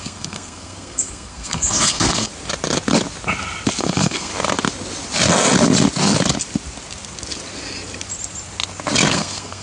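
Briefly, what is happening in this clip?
A dog screaming in several separate bursts of high, voice-like yelping and whining, with a few sharp clicks and knocks in between from a grease gun being worked on a tractor loader's zerk fitting.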